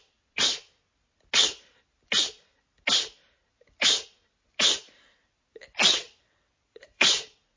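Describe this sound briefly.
A woman sneezing in rapid succession.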